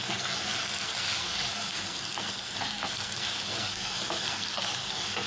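Sliced onions and ginger-garlic paste frying with a steady sizzle in a clay pot, stirred with a wooden spatula that scrapes and knocks against the pot now and then.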